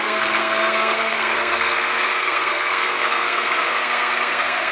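Adler AD 4054 personal blender's motor running steadily with its bottle held pressed onto the base, a high whirring hum. Near the end it cuts off and briefly spins down.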